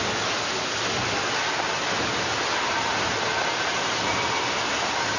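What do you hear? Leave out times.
Steady, loud hiss-like running noise of concrete roof tile production machinery.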